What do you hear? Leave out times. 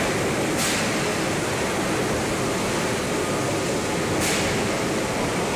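Steady roar of a running Voronezh AKKB 8046.01 4000-tonne hot forging press, its large flywheel turning.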